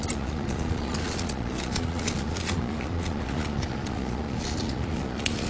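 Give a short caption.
Plastic chocolate-bar wrappers crinkling and crackling as they are handled, over a steady background noise.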